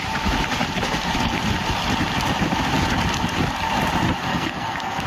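Express train running, heard from on board: a heavy steady rumble of the coach and wheels on the rails, with a thin steady whine and scattered light clicks.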